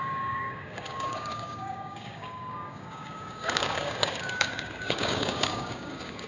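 Pigeons in a coop, with short, high, thin bird calls, then a flurry of clattering wingbeats from about three and a half seconds in as a pigeon flies up.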